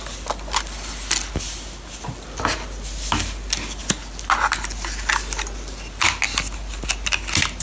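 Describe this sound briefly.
Olympus Trip AF 50 compact 35mm camera being handled, with scattered sharp plastic clicks as its back cover is opened and closed.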